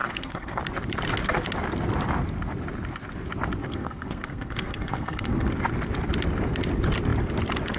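Mountain bike riding down a rocky, gravelly trail: wind rushing over the camera microphone, with the bike rattling and the tyres knocking and clicking over stones.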